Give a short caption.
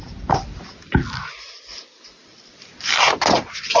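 A picture-book page being turned by hand: a couple of faint taps.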